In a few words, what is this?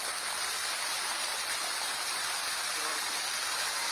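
water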